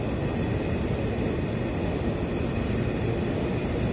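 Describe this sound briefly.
Intermodal freight train's container flat wagons rolling past at a steady speed: a continuous heavy rumble and rattle of wheels on rail, with a faint high whine.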